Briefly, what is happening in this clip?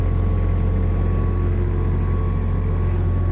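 Kubota F300SW engine-driven welder-generator running steadily: a constant low engine hum with a faint steady whine above it.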